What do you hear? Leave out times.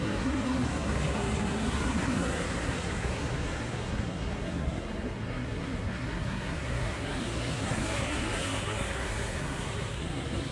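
Aircraft on takeoff at full power.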